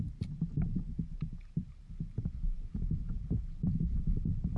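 Water sloshing and slapping against a kayak's hull in an uneven low rumble, with scattered short clicks and knocks from a fishing reel and rod being worked as a jig is fished off the bottom.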